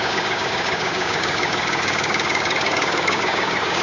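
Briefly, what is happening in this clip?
Tractor engine running steadily, a recorded engine sound rather than the toy itself.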